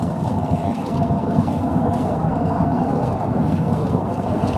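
Steady road and engine noise inside a pickup truck's cab while it cruises on a rain-wet highway, the tyres running on wet pavement.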